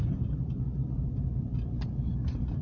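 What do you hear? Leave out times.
Truck driving on a rough road, heard from inside the cab: a steady engine and tyre drone with a few light clicks.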